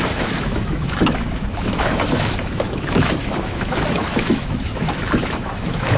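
Water splashing and slapping against a small rowboat in choppy water, in repeated uneven splashes, with wind on the microphone.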